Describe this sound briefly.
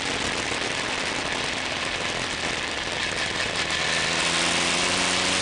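Motorcycle engine under way, heard from a camera mounted on the bike, its pitch rising several times as it accelerates through the gears and dropping back between. A steady rush of wind and road noise runs underneath.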